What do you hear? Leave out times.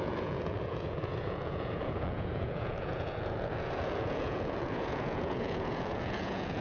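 Two Mitsubishi F-15J fighters' twin turbofan engines at takeoff power in a formation takeoff.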